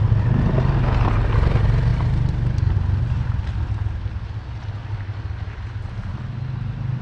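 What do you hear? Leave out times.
Motorcycle engine running steadily at low revs.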